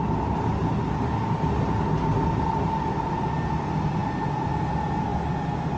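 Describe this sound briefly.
Kawasaki C151 electric train in motion, heard from inside a car: a steady low rumble of wheels on rail under a whine from the traction motors that sinks slightly in pitch.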